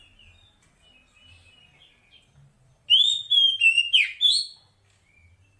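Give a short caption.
Female Oriental magpie-robin (kacer poci) calling to draw a male.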